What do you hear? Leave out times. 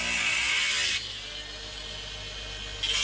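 Electric angle grinder cutting into a sheet-metal panel: a steady, loud grinding hiss whose motor pitch wavers as the disc bites.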